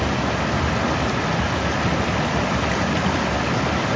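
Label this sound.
creek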